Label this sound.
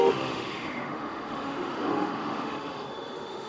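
RC wheel loader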